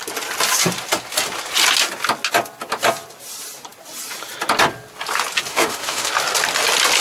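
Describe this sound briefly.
Rustling and handling noise with many sharp clicks as hands work a tractor cab's door and grab rail.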